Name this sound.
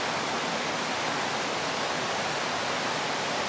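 ambient noise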